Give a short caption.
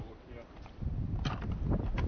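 Wind buffeting the microphone.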